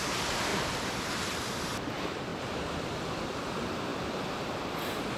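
Ocean surf breaking and washing over a shallow rock reef, a steady rush of water with wind on the microphone.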